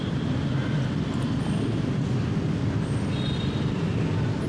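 Steady low outdoor rumble with a faint, brief high chirping about three seconds in.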